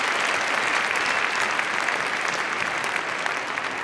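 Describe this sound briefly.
Large arena crowd applauding.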